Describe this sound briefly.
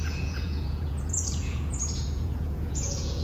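Songbirds singing in woodland.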